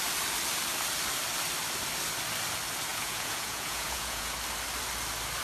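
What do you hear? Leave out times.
Water from a tiered stone fountain and its small jets splashing into the basin: a steady rushing hiss.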